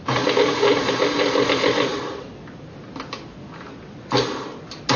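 Vintage KitchenAid Model 3B stand mixer's motor switched on: it starts suddenly and runs with a whine for about two seconds, winds down and cuts out, gives a brief spurt, then starts again near the end. The stop-start running comes from a speed-control switch acting sketchy, which could just be dirt in it.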